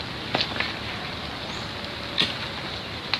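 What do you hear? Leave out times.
Hand pruning shears snipping through thin bonsai branches: a series of sharp clicks as the blades close.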